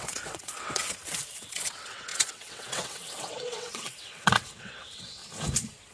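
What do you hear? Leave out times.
Knocks and scrapes of someone climbing a tree with a wooden box: boots and the box bumping against branches, several sharp knocks.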